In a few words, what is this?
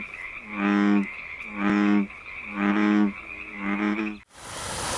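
frog; waterfall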